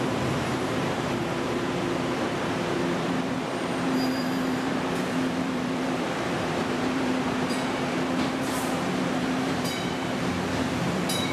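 Green Line light-rail trains in an underground station: a steady, loud rumble with a low electrical hum. A train approaches and pulls in alongside, with brief high-pitched wheel squeaks a few times in the second half.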